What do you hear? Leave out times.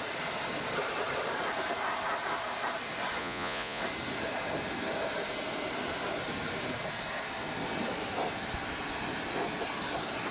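Pressure-washer jet spraying water against a tractor's seat and sheet-metal bodywork: a steady, loud hiss.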